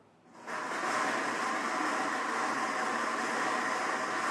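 Six lottery draw machines mixing their numbered balls: a steady, dense churning rattle that starts abruptly about half a second in.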